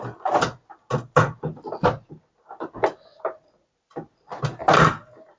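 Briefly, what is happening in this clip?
Plastic clicks and knocks from the top panel of a Whirlpool top-loading washing machine as it is prised up and lifted off the cabinet: a string of short, irregular knocks.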